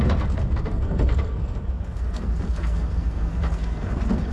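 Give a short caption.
Pickup truck driving slowly over rough pasture: a steady low rumble from the engine and tyres, with frequent small rattles and knocks from the truck's body.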